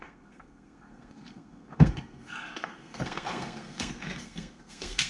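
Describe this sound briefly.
Drawers and cupboards being opened and shut while someone rummages through them, with scattered knocks and clunks.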